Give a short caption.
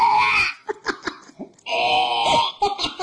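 High-pitched human laughter: two longer laughing cries.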